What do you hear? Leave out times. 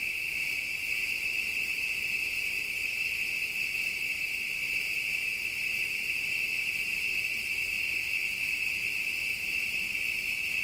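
Continuous night chorus of crickets, a steady high-pitched trill with a fainter, higher insect band above it.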